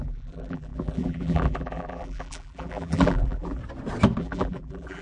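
Plastic interior trim panel in a tractor cab being worked into place by hand: scraping and rubbing with several sharp knocks and taps, the loudest about three seconds in.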